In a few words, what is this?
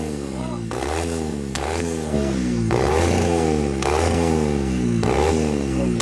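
motorcycle exhaust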